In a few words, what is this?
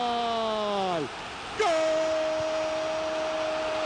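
commentator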